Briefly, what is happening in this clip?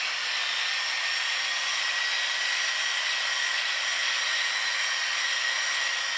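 Corded electric drill spinning an abrasive wheel against wet glass pool tile, grinding off calcium deposits: a steady motor whine over a gritty grinding hiss.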